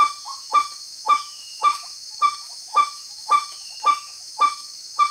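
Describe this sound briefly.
White-breasted waterhen (ruak-ruak) calling.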